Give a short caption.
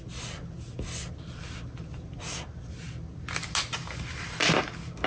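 A Zebra Mildliner highlighter's tip stroking back and forth on Hobonichi notebook paper.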